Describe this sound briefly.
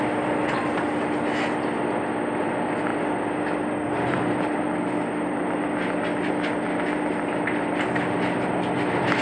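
Cabin of the Echigo Tokimeki Railway ET122 diesel railcar 'Setsugekka' as it pulls away from a station.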